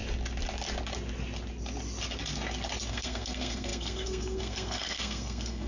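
Clear plastic bag of sushi nori sheets crinkling and rustling as it is handled and opened, with scattered small clicks and a louder rustle about four and a half seconds in.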